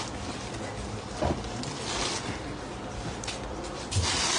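Low background noise with one short knock about one and a half seconds in, then cloth rustling near the end as an embroidered suit is spread out on a table.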